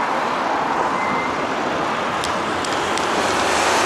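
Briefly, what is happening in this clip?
Road traffic: several cars pass one after another, each a swelling and fading whoosh of tyres and engine over a steady traffic hum.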